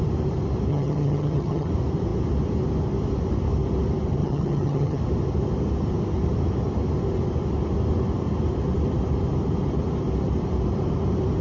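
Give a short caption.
Cabin noise of a Bombardier CRJ700 regional jet climbing after takeoff: a steady rush of air and engine drone from its two tail-mounted GE CF34 turbofans, with a low hum held on one pitch.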